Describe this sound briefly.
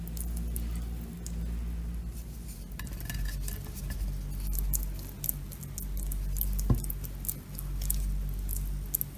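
Silicone spatula spreading sticky jam over the top of a baked cake: soft squishing with scattered light clicks.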